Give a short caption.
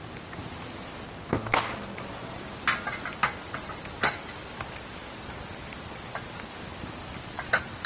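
Sharp knocks and clinks of a metal kerosene lantern being handled and set against a wooden plank table. There are about six loud ones spaced well apart, with lighter taps and rustling between them.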